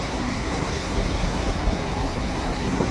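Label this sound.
ocean surf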